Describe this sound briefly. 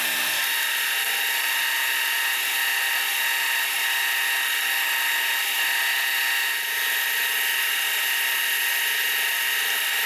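Vertical milling machine spindle running steadily under load while a drill bores 3/8-inch holes in a metal part: a constant whining hum made of several steady tones.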